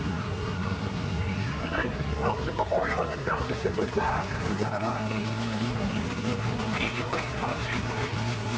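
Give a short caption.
A vehicle's engine runs with a steady low drone as it drives slowly.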